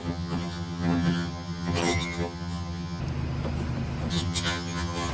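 Cloth rag rubbing and wiping around an engine's oil filter mount, with a few light metal clinks from a hand ratchet and socket, the sharpest with a short ring about one and a half seconds in. A steady low hum lies underneath.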